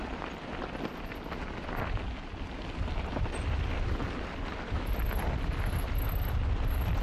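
Giant Revel mountain bike rattling down a rough trail over loose stones: a dense clatter of tyres, chain and frame with the freewheel ticking while coasting. Wind rumble on the microphone grows louder about halfway through.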